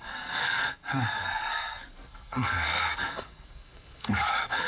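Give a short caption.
A dubbed anime fighter's heavy, strained breathing: about six panting breaths, each a noisy gasp with a falling, grunt-like voice in it.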